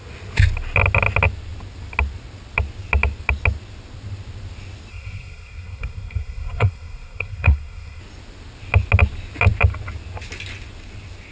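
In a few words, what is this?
cat paw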